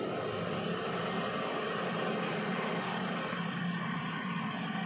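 Centre lathe running steadily, its four-jaw chuck spinning, while the carriage-mounted tool turns a step on the workpiece: a constant machine hum with a low drone under an even hiss.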